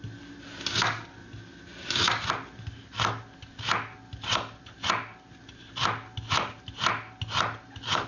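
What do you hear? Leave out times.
Kitchen knife chopping on a cutting board. A few light scattered taps come first.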